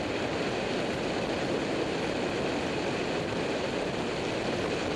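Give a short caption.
Steady rush of wind and road noise on a bike-mounted camera's microphone as a road bike rides along at speed.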